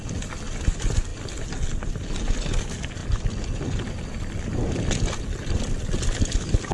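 Mountain bike descending a rough dirt trail: wind buffeting the handlebar-mounted microphone over tyres rolling on dirt and stones, with short rattles and knocks from the bike over bumps. The noise drops briefly near the end.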